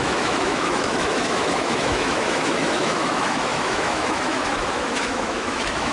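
Creek water rushing steadily over rocks in small rapids. A few faint knocks sound near the end.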